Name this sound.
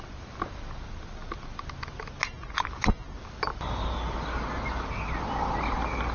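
outdoor ambience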